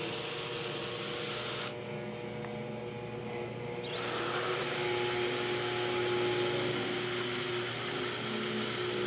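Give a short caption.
Cordless drill with a 5 mm twist bit boring a pilot hole through a fibreglass kayak hull.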